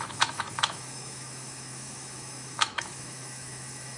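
Omega 2-speed electric powder trickler running with a low steady hum while it feeds kernels of long-grain IMR 7828 rifle powder into a glass cup. A quick run of sharp ticks comes in the first second, and a single tick about three seconds in.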